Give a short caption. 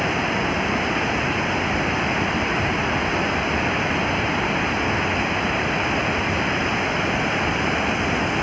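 Floodwater pouring through open dam spillway gates: a loud, steady rushing of water.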